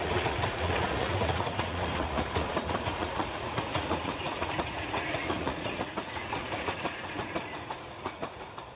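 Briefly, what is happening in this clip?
Narrow-gauge steam train approaching and passing close by.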